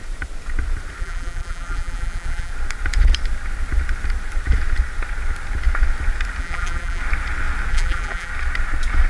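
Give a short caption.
Downhill mountain bike running fast over a rough, rooty and stony trail, heard from a helmet camera: steady wind rumble on the microphone with the bike's rattle and scattered sharp knocks from hits on roots and rocks.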